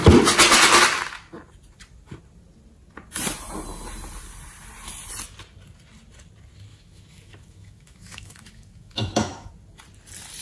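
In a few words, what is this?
sequins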